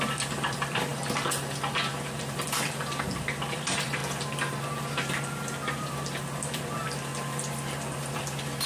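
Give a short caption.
Okoy, a shredded squash and cabbage fritter, deep-frying in hot oil: a steady sizzle with frequent sharp crackles and pops.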